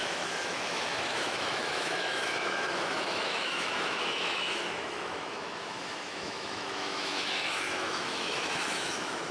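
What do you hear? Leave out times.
Road traffic passing close by: cars and motorbikes going past one after another, the noise swelling and fading with each pass.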